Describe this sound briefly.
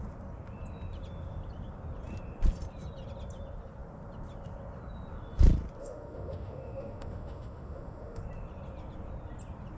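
Backyard ambience with small songbirds chirping and calling in the background, including a short buzzy trill, over a steady low rumble. Several sharp knocks stand out.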